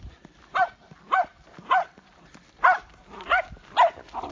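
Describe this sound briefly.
Seven-month-old Patterdale Terrier puppy baying a wild boar: sharp barks repeated in quick runs of several, with short pauses between runs.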